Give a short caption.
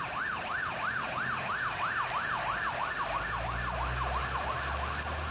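Heavy rain pouring steadily.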